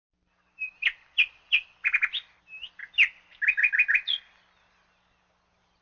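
A bird chirping: a string of short, sharp chirps lasting about three and a half seconds, some single and some in quick runs of four or five.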